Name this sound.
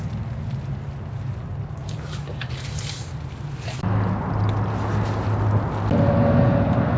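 handling noise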